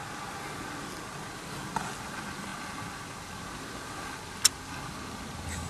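Steady low background rumble and hiss, with a faint tick about one and a half seconds in and a single sharp click nearly four and a half seconds in.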